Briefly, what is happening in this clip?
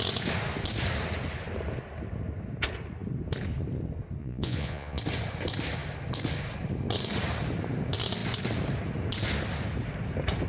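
Daytime fireworks display: a dense barrage of aerial shells bursting overhead, dozens of sharp bangs in quick succession.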